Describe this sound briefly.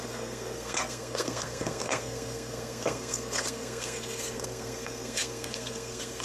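Scattered light taps and rustles of hands handling an iPhone 4 and its cardboard box as the phone is lifted out of the box tray, over a faint steady hum.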